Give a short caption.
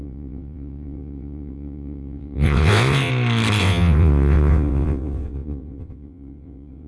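1989 Honda Civic's 1.4-litre dual-carburettor four-cylinder engine heard at the exhaust.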